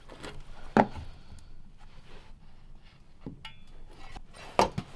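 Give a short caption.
Caulking-gun work and handling noise: a caulking gun being squeezed and handled, with rubbing and scattered clicks. There are a few sharp knocks of the gun and PVC pipe pieces against the plywood floor and framing.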